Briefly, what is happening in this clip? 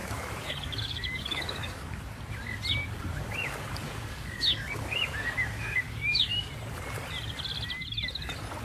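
Birds chirping and calling.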